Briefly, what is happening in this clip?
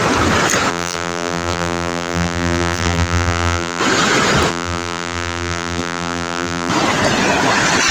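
Shallow seawater washing and trickling over a rocky shore, with splashing as a fishing net is pulled through the water.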